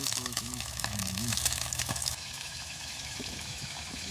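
Sprats frying in hot oil in a pot over a charcoal fire, sizzling and crackling with many small pops; the sizzle cuts off suddenly about two and a half seconds in, leaving a quieter steady background.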